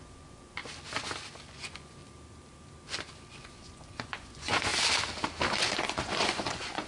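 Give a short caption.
Kitchen preparation sounds. First a knife chops chocolate, with sharp knocks of the blade on a plastic-wrapped board.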